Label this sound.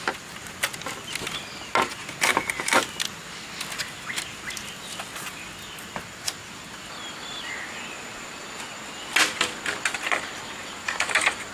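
bamboo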